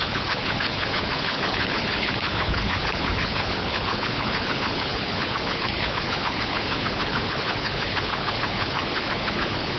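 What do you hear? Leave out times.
Guinea pig chewing parsley: a fast, faint, continuous run of small crunching clicks from its teeth.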